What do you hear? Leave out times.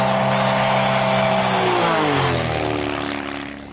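Giles 202 aerobatic plane's propeller engine running at high pitch.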